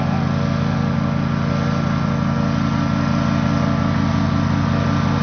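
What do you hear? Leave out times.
The engine of a Stella X-Rot remote-controlled tracked slope mower running steadily at an even speed, with no change in pitch or level.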